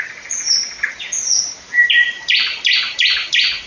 Unnamed Road, Гунча, Вінницька область, Україна - Spring, nightingale singing